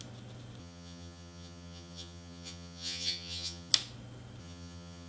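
Stiff cardstock eye pieces being handled and pressed into place: light paper rustles and clicks, with a short burst of crinkling about three seconds in and one sharp tap at about four seconds.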